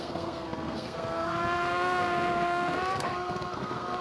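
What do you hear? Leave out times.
2009 BMW S1000RR's inline-four engine at full race pace: revving up and upshifting a few times, pulling a long rising note down a straight.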